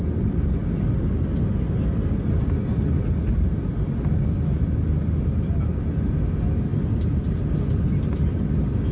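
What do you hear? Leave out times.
Steady low rumble of an Airbus A320-232's IAE V2500 turbofan engines and airflow, heard inside the passenger cabin during the climb after take-off.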